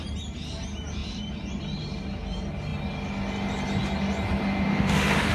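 Small birds chirping over a steady low machine hum, with a brief rush of noise near the end.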